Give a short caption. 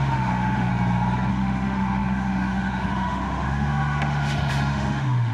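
Compact tractor's diesel engine running under load while pulling a rotary tiller through dry paddy soil.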